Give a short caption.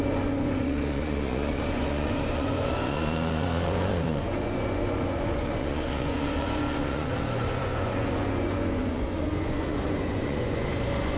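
Suzuki V-Strom 650's V-twin engine running while riding.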